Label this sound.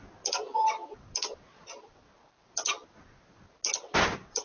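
computer mouse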